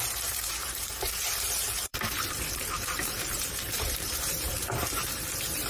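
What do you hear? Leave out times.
Egg-battered sea bass fillets sizzling in oil in a nonstick frying pan.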